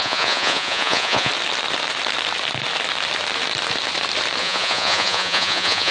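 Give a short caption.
Heavy rain hammering down on a camp tarp.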